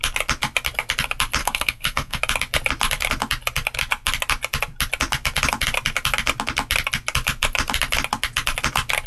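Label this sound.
mechanical keyboard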